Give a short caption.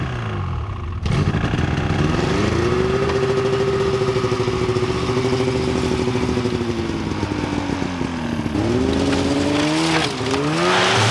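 Two-stroke snowmobile engine running at a steady fast idle.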